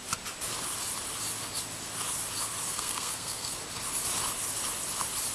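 Silicone spatula stirring and scraping dry flour and shortening in a mixing bowl: a faint, steady scratchy rubbing.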